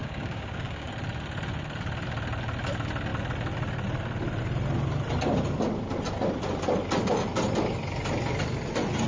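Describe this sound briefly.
John Deere 5050D tractor's three-cylinder diesel engine running as it pulls a loaded trolley away.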